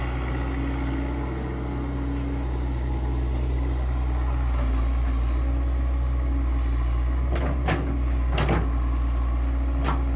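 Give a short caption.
Kobelco SK100-1 hydraulic excavator's diesel engine running steadily while it works.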